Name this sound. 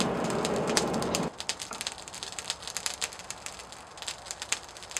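forge quench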